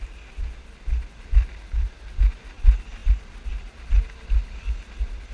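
Muffled low thuds of walking footsteps, about two a second, picked up through a GoPro camera carried by the walker.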